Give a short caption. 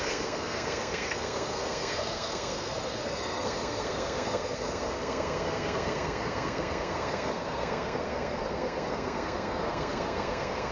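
Intermodal freight cars loaded with highway trailers rolling past on a curve: a steady rumble of steel wheels on rail.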